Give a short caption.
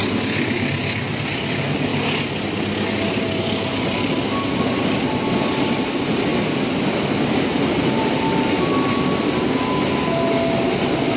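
Container freight train wagons rolling past, a steady rumble and clatter of wheels on the rails, with short faint high tones now and then.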